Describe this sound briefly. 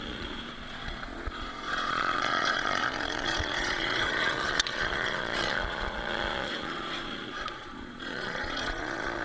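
Pit bike engine at race pace, close up, revving hard and falling back over and over, its pitch climbing and dropping as it works through the gears and eases for turns, over a steady rush of wind.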